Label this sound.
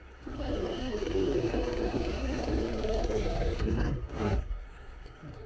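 power drill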